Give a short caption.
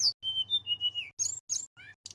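Male tledekan gunung, a blue-and-orange Cyornis flycatcher, singing almost without pause: quick phrases of high whistled notes that slide up and down, mixed with rapid chattering trills.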